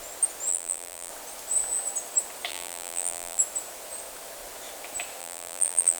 Lithuania, Utena, birdies in winter
little birdies picking food in wintery wood
15 January 2012, 13:30